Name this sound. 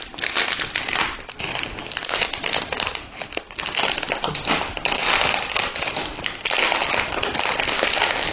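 wrapping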